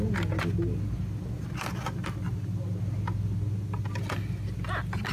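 Hot Wheels blister-card packages clicking and rustling as they are flipped through by hand on the store pegs, a scatter of short plastic-and-cardboard clicks over a steady low hum.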